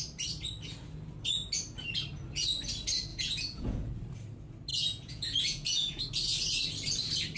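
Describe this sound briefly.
Budgerigar squawking in rapid, harsh, high-pitched bursts over a low steady hum, after a few short calls.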